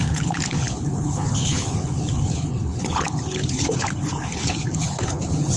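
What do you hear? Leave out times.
Hands crumbling soaked sand-and-cement chunks in a basin of water: water sloshing and trickling, with frequent short splashes and gritty crunches as pieces break apart and drop in.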